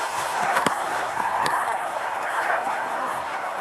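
Steady outdoor background noise with a couple of faint short taps.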